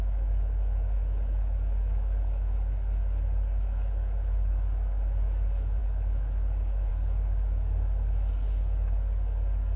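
A steady low hum that holds one level throughout, with a faint hiss above it.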